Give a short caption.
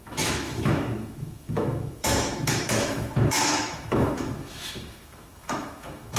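Irregular metal knocks, clinks and short scrapes as the tubular steel frame of a wheelbarrow and its bolts are handled and fitted together by hand.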